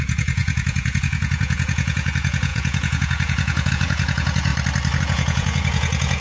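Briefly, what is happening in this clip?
Massey Ferguson 35 tractor's diesel engine running steadily under load while pulling a tillage implement through the soil.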